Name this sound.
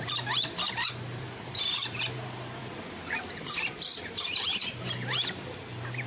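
lorikeet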